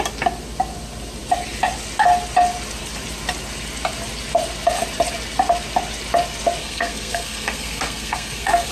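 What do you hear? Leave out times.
A spoon scraping and tapping inside a small stainless steel bowl as a seasoning mix is emptied into a frying pan: many short metallic clinks that ring briefly.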